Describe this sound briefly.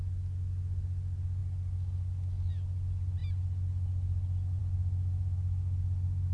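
EMD GT22 diesel-electric locomotive working hard up a grade: a steady deep engine rumble that grows slowly louder as it approaches.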